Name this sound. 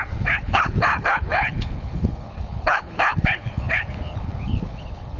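dog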